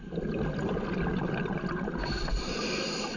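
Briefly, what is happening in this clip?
Underwater scuba breathing through a regulator.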